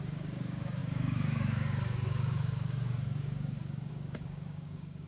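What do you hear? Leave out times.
A motor vehicle's engine passing by.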